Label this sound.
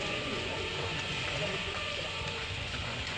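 siren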